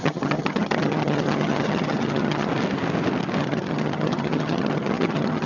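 Wind buffeting the microphone aboard a motorboat running at speed, over a steady rush of water and engine noise, with many short crackling gusts.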